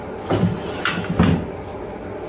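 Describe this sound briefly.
Dishes and cutlery clattering: a few clusters of sharp clinks and knocks.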